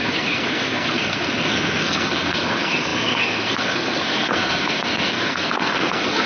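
Rural outdoor ambience: a steady hiss, with a scattered run of short, sharp chirps and ticks in the second half.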